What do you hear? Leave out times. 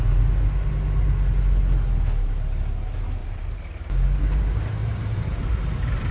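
City street traffic.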